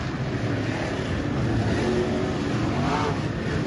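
Several dirt super late model race cars' V8 engines running together, hard on the throttle as they race through a turn. One engine's pitch rises near the end as it accelerates.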